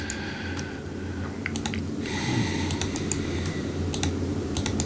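Scattered, fairly quiet clicks from a computer mouse and keyboard as chart labels are edited on screen.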